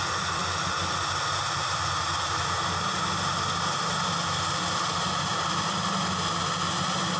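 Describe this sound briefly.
Crawler bulldozer's diesel engine running steadily under load as it pushes soil.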